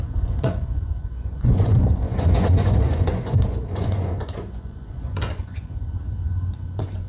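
A DIYA sewing machine stitching, loudest for a couple of seconds near the middle, with a few sharp clicks around it. It is putting a short, light tacking stitch through a cord loop and its fabric strip.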